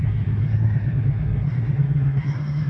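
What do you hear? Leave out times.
KiwiRail diesel-electric locomotive working hard under full power, growing steadily louder as it approaches.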